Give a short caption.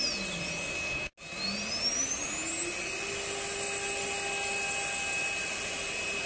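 Multi-spindle CNC router's spindle whining at a steady high pitch while the bit routes a groove in a wood-based board.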